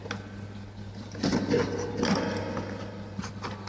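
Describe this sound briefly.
Hands handling wires and plastic electrical fittings on a plywood board: scattered clicks and knocks.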